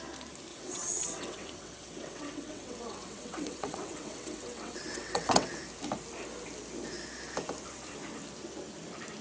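Strips of food sizzling steadily as they fry in oil in a wok, with a brief louder burst of sizzle about a second in. Scattered clicks of a utensil against the pan, the loudest about five and a half seconds in.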